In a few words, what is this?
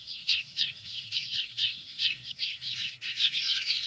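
birds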